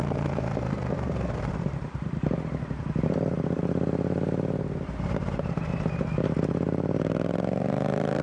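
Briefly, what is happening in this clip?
Yamaha XSR700's 689 cc parallel-twin running through an Akrapovic carbon full-system exhaust with the dB killer removed, ridden in traffic. The exhaust note climbs in pitch under throttle and breaks off or drops back between pulls, over and over.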